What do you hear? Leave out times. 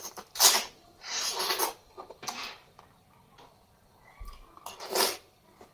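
A person eating: a string of short, irregular chewing and mouth noises.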